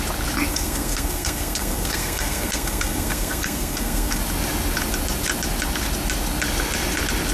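Hand screwdriver turning a rear grip screw into a Grendel P12 pistol frame: faint, irregularly spaced light clicks as the bit and screw turn.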